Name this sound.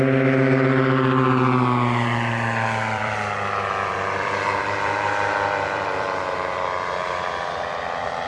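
paramotor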